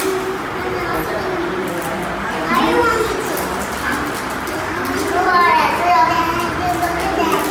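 Young children talking indistinctly, several small voices overlapping, with one voice rising louder and higher about three-quarters of the way through.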